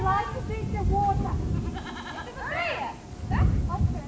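A mixed herd of goats and sheep bleating. There is a wavering bleat about halfway through, then a rising-and-falling call, with people's voices around them.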